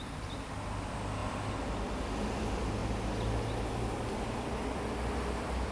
糯米橋, Guanxi Township, Hsinchu County - On the old bridge
On the old bridge, traffic sound, Bird call, The sound of the construction percussion, ambulance
Zoom H2n MS+XY